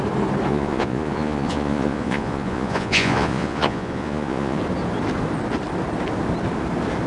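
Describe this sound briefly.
Steady wind noise buffeting the microphone, with a few brief crackles and knocks.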